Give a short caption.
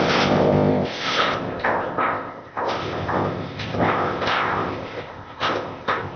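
Irregular knocks, scrapes and rattles of roofing work on the job site.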